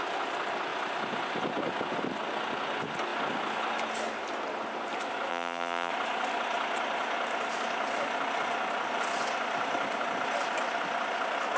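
A heavy truck's diesel engine running steadily, with faint scattered clicks.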